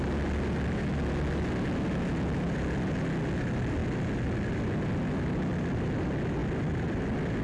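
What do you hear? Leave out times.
Go-kart engine running continuously at racing speed, loud and steady, heard from on board the kart. Its low pitch shifts slightly up and down as the kart works through the corners.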